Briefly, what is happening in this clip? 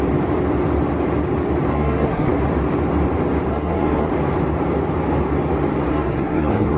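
Keio 5000 series commuter train running between stations through a subway tunnel, heard from inside the passenger car: a steady, loud rumble of wheels on rail.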